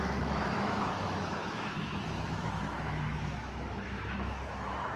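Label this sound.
engine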